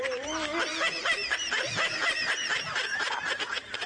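Laughter, a long run of quick pulses that goes on throughout.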